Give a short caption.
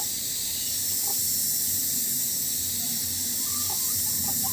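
Steady high hiss of outdoor ambience among trees that swells and eases slowly.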